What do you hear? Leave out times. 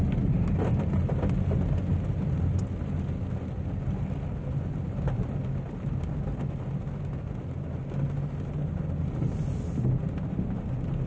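In-cabin sound of a Toyota Wigo hatchback driving in heavy rain: a steady low engine and road rumble, with rain pattering on the roof and windshield.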